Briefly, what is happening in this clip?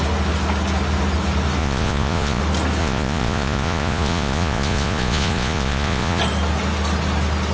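Heavy-mineral zircon processing plant running: a steady low machine hum under a constant broad rushing noise, with no change or break.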